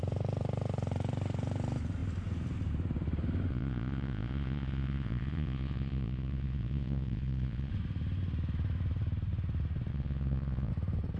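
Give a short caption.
Quad bike (ATV) engine running steadily at low riding speed, heard from the quad it is mounted on, with the engines of other quads riding close by.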